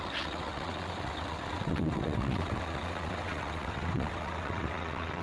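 Heavy truck engine running close by, a steady low rumble under a wash of outdoor noise, with a louder rough stretch about two seconds in.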